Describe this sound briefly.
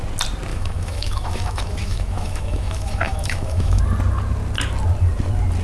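Close-miked eating sounds: chewing and mouth-smacking on pulao rice eaten by hand, with many irregular sharp, wet mouth clicks.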